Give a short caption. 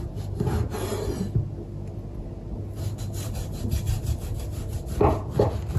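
Chef's knife sawing back and forth through a baked orange loaf cake, a soft rasping of blade on crust and crumb.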